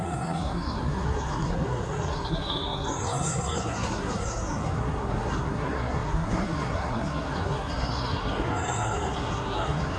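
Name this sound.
bird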